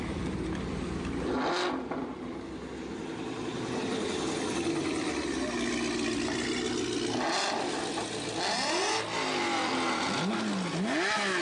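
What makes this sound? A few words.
car engine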